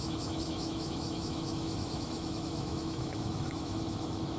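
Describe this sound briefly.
A few sharp faint clicks from a cat chewing dry kibble, over a steady outdoor hiss and low hum.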